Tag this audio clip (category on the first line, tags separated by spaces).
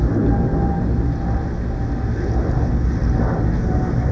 Soundscapes > Nature
artistic-intervention natural-soundscape Dendrophone field-recording sound-installation soundscape data-to-sound phenological-recording weather-data nature raspberry-pi alice-holt-forest modified-soundscape